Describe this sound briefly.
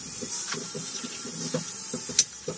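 Hand tools knocking, scraping and clattering on a tiled floor and a ceramic squat toilet during plumbing work. Sharp knocks are scattered irregularly throughout.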